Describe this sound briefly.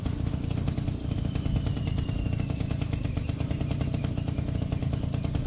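Trials motorcycle engine running at low revs as the bike is worked slowly up a rocky climb, with two sharp throttle blips.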